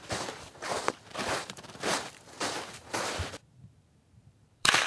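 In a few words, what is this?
rifle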